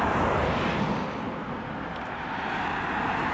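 Road traffic passing close by: a steady rushing of tyres and engines that eases a little mid-way and swells again near the end.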